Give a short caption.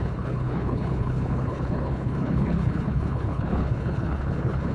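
Motorcycle engine running under way, with steady wind and road noise.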